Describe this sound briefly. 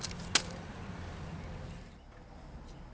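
Kick scooter rolling over rough asphalt, with a few sharp clacks of the deck and wheels.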